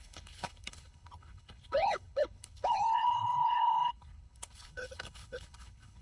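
Metal detector's audio tones as the search coil sweeps over a dug hole: two quick tones that rise and fall in pitch about two seconds in, then a steady high tone held for about a second, and a few short low beeps near the end. The detector is signalling a buried metal target.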